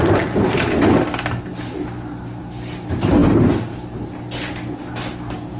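Plastic bag of shredded cheese crinkling in short bursts as it is shaken over a foil pan. The loudest burst comes about three and a half seconds in, with fainter rustles after it, over a faint steady hum.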